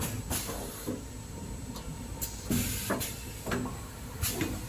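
Kitchen towel paper production line machinery running: a steady low rumble broken by irregular short hisses and knocks, about seven in five seconds, the loudest near the end.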